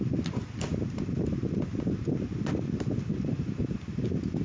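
Steady low rushing of a fan blowing across the microphone, with four light sharp clicks, one about half a second in, one near one second and two close together near three seconds, from a screwdriver and hands working on a transformer's steel core and mounting frame.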